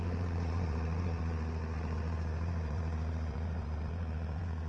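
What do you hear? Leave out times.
Farmtrac 60 EPI tractor's diesel engine running steadily under load while pulling a disc harrow through dry soil.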